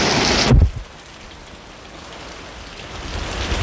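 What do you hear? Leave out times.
Rain falling steadily.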